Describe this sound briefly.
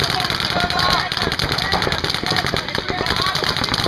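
Many paintball markers firing in rapid, continuous strings, a dense popping that starts abruptly and keeps up throughout. Players' voices shout over the fire.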